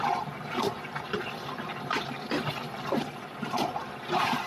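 Metal ladle clinking and scraping against a metal cooking pot while chicken curry with greens is stirred: several sharp clinks at uneven gaps with softer scrapes between.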